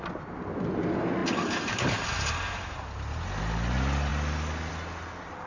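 A minivan pulling away: a thump about one and a half seconds in, then its engine revving up with rising pitch and fading out near the end.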